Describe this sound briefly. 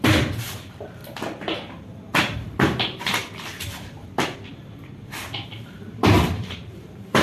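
Bare foot stamping on small plastic pouches on a tile floor.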